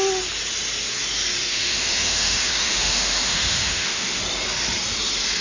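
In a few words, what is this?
pressure washer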